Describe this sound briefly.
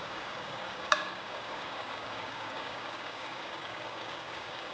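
Chicken, peanuts and vegetables sizzling in a stir-fry pan as they are stirred.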